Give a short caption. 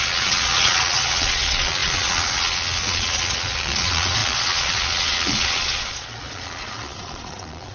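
Potato momos frying with onion, tomato and chillies in a wok, a steady sizzle as a wooden spatula stirs them.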